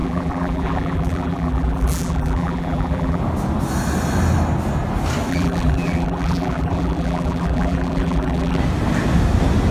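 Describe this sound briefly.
A train running on the tracks: a steady rumble of wheels and track noise with scattered clicks.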